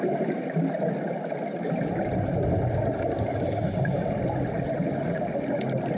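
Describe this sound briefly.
Muffled underwater ambience heard through a GoPro's waterproof housing: a steady rushing hiss and rumble of the sea, with the deepest rumble cutting out and coming back a few times.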